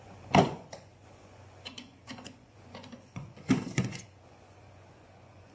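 Hard plastic clicks and knocks as the dust container is unlatched and lifted out of a Bosch BGS 62530 bagless cyclone vacuum cleaner: one sharp click under half a second in, a scatter of lighter clicks, and a cluster of knocks around three and a half seconds in.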